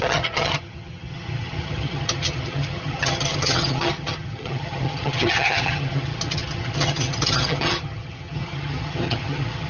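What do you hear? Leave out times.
Quarters pushed one at a time into the coin slot of a kiddie ride's coin mechanism, each clinking and clattering down through the mech, with a steady low hum underneath.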